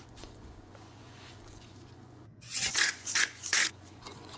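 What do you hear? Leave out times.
Close-up food preparation sounds: crunching, tearing and rustling as a crusty baguette and its toppings are handled, in short irregular bursts.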